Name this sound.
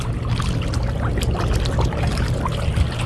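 carp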